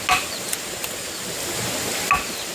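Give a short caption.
Sharp knocking or chopping strikes, each with a brief ringing note, coming irregularly in groups of two to four.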